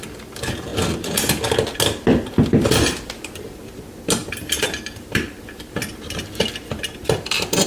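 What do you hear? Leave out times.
An old metal electrical box being worked loose and pulled out of a drywall opening: irregular metallic clinks, knocks and scraping.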